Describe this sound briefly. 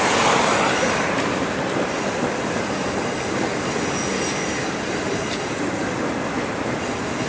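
An electric locomotive-hauled passenger train rolls across a bridge.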